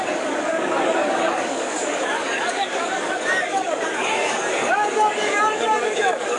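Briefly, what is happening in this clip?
Busy crowd chatter: many voices talking at once, steady throughout, with no single voice standing out.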